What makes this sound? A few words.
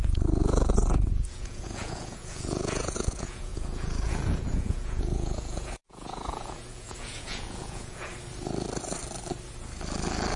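cat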